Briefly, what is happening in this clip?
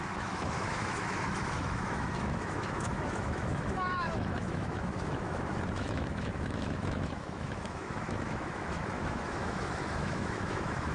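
Wind noise on the microphone of a low-mounted action camera on a moving bicycle, mixed with tyre rumble and road traffic.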